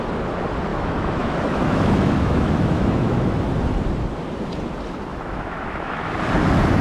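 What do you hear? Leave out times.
Black Sea surf breaking on the beach.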